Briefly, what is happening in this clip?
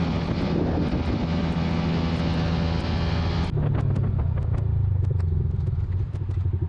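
A Yamaha 155 cc single-cylinder sport motorcycle engine running at high revs at top speed in sixth gear, under heavy wind noise.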